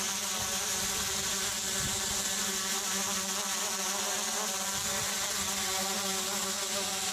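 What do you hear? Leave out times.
A DJI Inspire quadcopter's four rotors buzzing steadily as it hovers and flies overhead. The whine holds an even, multi-tone pitch throughout.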